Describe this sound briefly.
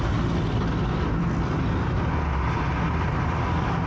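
Steady road and engine noise of a car driving on a busy highway.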